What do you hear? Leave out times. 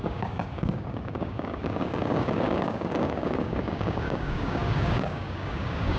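Fireworks display.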